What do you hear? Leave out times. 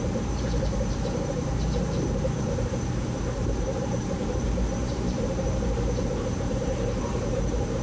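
Room tone through the prayer-hall microphone: a steady low hum with a faint, steady high-pitched tone above it.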